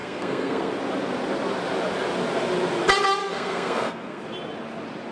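Street ambience with traffic noise and distant voices; a little past halfway a vehicle horn sounds once, a steady toot lasting about a second.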